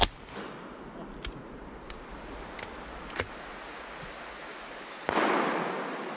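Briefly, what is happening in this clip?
Shotguns firing.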